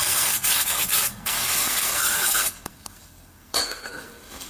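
Aerosol spray can hissing in long bursts as it cleans oil off an engine sump around the freshly tightened drain plug. The spraying stops about two and a half seconds in, and a sharp click with a short, fading hiss follows about a second later.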